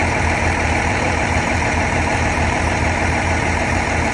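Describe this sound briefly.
Kenworth dump truck's diesel engine idling steadily with an even low throb, heard close by.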